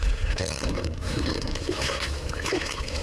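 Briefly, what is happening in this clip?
Hands rinsing in shallow lake water at the shoreline.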